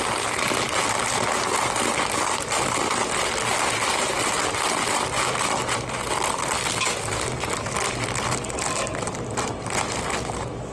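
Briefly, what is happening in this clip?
A printed plastic packet crinkling and crackling as it is squeezed, crushed and shaken in the hands.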